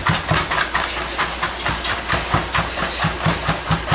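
Chef's knife mincing garlic on a plastic cutting board: a steady run of quick taps of the blade on the board, about four a second.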